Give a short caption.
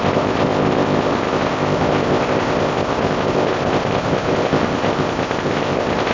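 Paramotor engine running steadily in flight, mixed with wind rushing over the microphone.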